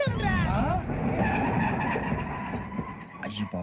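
Loud steady rumble of a moving train on the tracks, with a thin steady whine above it. It swells in about a third of a second in and fades a little after three seconds.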